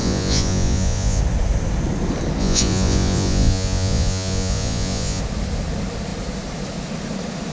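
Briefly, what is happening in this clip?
Baitcasting reel worked by hand during a lure retrieve.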